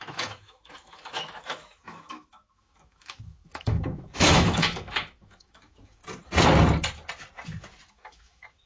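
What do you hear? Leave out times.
Wooden door being handled and pushed open: scattered clicks and rustling.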